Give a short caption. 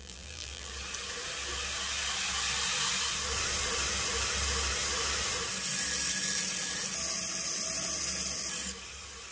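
Belt grinder running with a steel kitchen knife blade held against the abrasive belt: a steady grinding hiss over the motor's hum.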